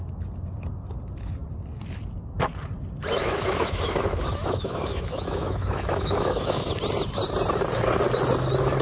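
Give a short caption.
1/18-scale LaTrax Teton electric RC monster truck driving hard over loose dirt on only two wheels: motor whine rising and falling with the throttle over the crunch and scrabble of dirt and gravel.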